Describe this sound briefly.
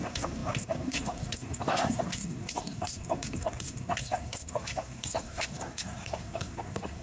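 Stone pestle pounding chillies and garlic in a heavy stone mortar.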